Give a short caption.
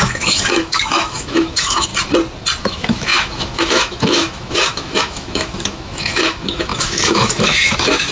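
Freezer frost crunching and crumbling: many short, irregular crisp crunches as mouthfuls of frost are chewed and the frost block is scraped and broken up by hand.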